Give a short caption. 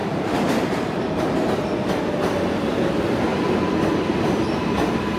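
New York City Subway 7 train of R188 stainless-steel cars pulling into a station and slowing, with a steady rumble and repeated clicks of wheels over rail joints.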